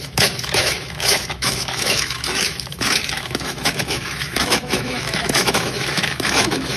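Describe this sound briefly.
Dry cat kibble rattling and scraping against a plastic scoop and plastic storage bin as it is stirred and scooped: a continuous clatter of many small hard pieces.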